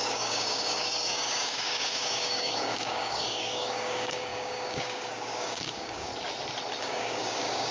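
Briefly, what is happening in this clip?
Vacuum cleaner running steadily with a brush attachment scrubbed over carpet.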